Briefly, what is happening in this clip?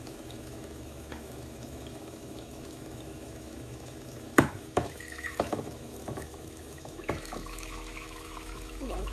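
Water running from a toy play sink's faucet into its plastic basin, over a faint steady hum. It is broken by a few sharp knocks of plastic cups and dishes.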